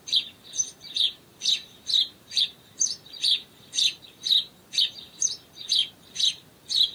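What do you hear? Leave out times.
Small birds chirping faintly: a dense tangle of high chirps.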